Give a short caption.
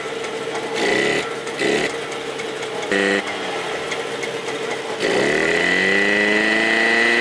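Assembly-line power tool run in short bursts, each spinning up in pitch.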